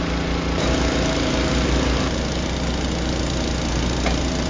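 Small gasoline engine of a vibratory plate compactor running steadily at working speed while driving vinyl sheet pile. A single sharp click near the end.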